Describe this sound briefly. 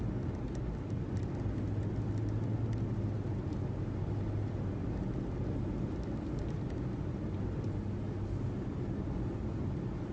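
Car travelling at freeway speed: a steady low rumble of tyre and road noise.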